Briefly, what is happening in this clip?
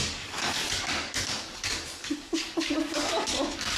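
An excited dog jumping and scrabbling on a hardwood floor, its claws and paws clicking and tapping many times.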